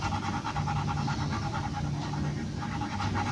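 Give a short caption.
Graphite pencil shading on paper, close to the microphone: rapid back-and-forth scratching strokes, broken by a few short pauses.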